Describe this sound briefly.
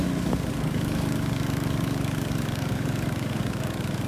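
Long-tail boat engine running steadily under way, with water rushing past the hull.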